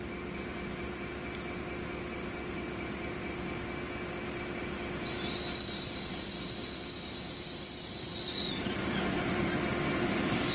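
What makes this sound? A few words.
train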